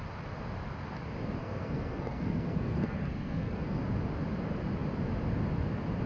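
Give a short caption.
Steady roar of a large waterfall, Niagara's Horseshoe Falls, mixed with wind buffeting the microphone.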